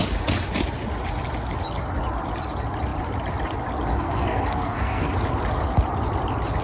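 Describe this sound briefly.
Steady rushing outdoor noise with a low rumble.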